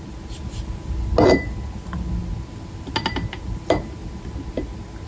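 A quiet room with a few light clicks as a plastic TDS meter is handled and dipped into a glass of tap water. The sharpest tap comes about a second in, with a few fainter clicks a couple of seconds later.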